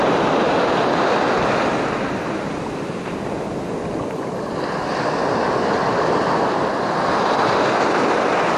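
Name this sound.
ocean waves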